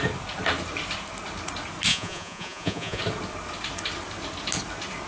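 K'nex plastic connectors snapping onto a rod: a few separate sharp clicks, the loudest about two seconds in.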